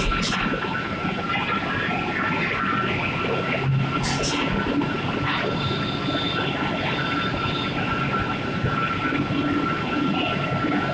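Machinery running steadily with a constant whine. A pair of sharp, high clicks comes near the start and again about three and a half seconds in.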